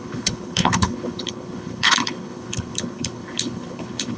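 Light, irregular clicks and scrapes of a small metal multi-wrench turning the spur gear nut on an RC truck, with plastic drivetrain parts knocking as it is worked loose.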